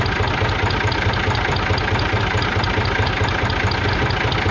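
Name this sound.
motor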